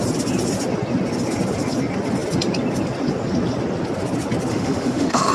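Small brush scrubbing a greasy metal plate from a Pfaff 1245 sewing machine in short strokes, over a steady background noise, with a brief louder scrape about five seconds in.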